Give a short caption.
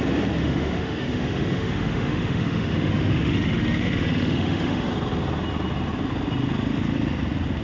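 Road traffic going by on a wet road.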